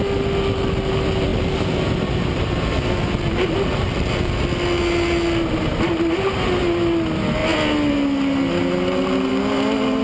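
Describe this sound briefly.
Stohr WF-1 sports racer's engine heard from the open cockpit at racing speed. It is held at high revs.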